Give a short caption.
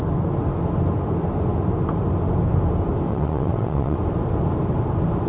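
Steady low rumble of road and tyre noise inside the cabin of a 2024 Renault Grand Koleos hybrid on the move.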